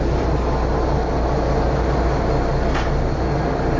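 Charter boat's engine running with a steady low drone, heard from inside the cabin while under way.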